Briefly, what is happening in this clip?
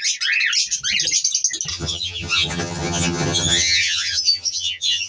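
A flock of cockatiels in an aviary chirping and calling continuously. Several short bursts of wing flapping break in.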